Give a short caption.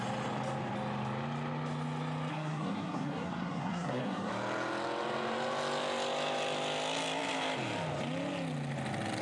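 Mega mud truck's engine revving hard while it ploughs through a mud pit, its pitch climbing and dropping again and again with the throttle, over the hiss of tyres churning water and mud.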